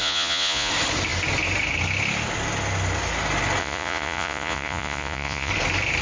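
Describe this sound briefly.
A Fordson Dexta tractor engine being cranked by its new solenoid-mounted starter motor.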